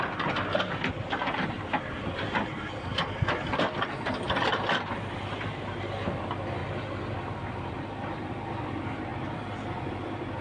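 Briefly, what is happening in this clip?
JCB 3DX backhoe loader's diesel engine running steadily while its backhoe bucket digs and scrapes through soil around a tree stump.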